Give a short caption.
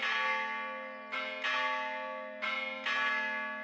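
Two church bells cast by the Gescher foundry (bells I and II of a four-bell peal), hung still and struck by hammers rather than swung.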